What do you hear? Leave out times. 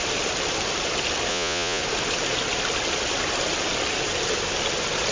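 A small forest creek running steadily over and around a jam of fallen logs: an even, continuous burble of flowing water.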